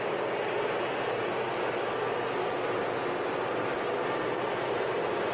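One short high beep from an induction cooktop's touch button just after the start. Under it runs a steady whirring hiss from fan heaters and a pan of water boiling on the cooktop, all running flat out on a battery-powered inverter.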